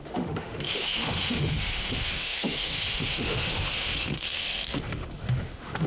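Fishing reel's drag buzzing steadily for about four seconds as a hooked fish pulls line off against it, starting about half a second in and cutting off sharply. Low knocks and thumps from the boat and water run underneath.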